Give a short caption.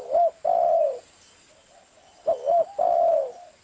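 Spotted dove cooing.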